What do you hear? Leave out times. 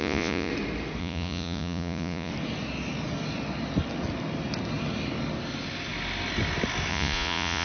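Steady drone of a distant engine running, heard through wind noise on the microphone.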